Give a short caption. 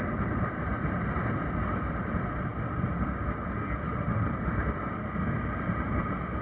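Wind rushing over the microphone of a motorcycle riding at steady speed, with engine and road noise beneath.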